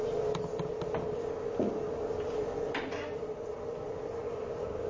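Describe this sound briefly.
Chalkboard eraser rubbed back and forth across a blackboard, a steady scrubbing with a few sharp knocks of the eraser against the board.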